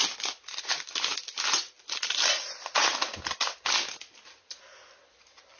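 Foil wrapper of a Pokémon trading-card booster pack being torn open and crinkled in the hands, a run of sharp crackling and ripping bursts for about four seconds before it dies down to a few faint rustles.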